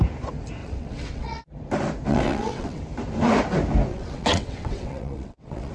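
Handling noise from a phone being propped up and set in place: knocks and rubbing close to the microphone, with a couple of sharp thumps near the start and a click later on.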